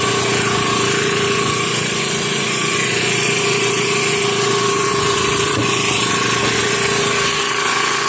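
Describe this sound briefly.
Small engine aboard an outrigger fishing boat, running steadily.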